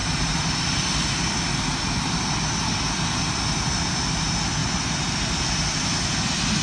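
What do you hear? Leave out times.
Several F/A-18 Hornet jet engines running at idle on the ramp, a loud rumble under a steady high-pitched whine.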